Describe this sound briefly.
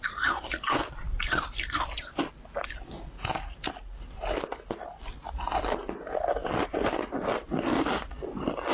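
Close-up biting and chewing of frozen green matcha ice: rapid, crisp crunches one after another as hard ice breaks between the teeth.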